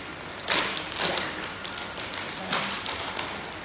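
Plastic crisp bag being pulled open: a few sharp crinkles and crackles of the packet, the loudest about a second in.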